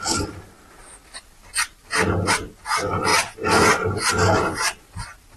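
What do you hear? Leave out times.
Gloved hands and a rag rubbing against a steel bar as it is turned by hand in a lathe chuck, in short, irregular scrapes.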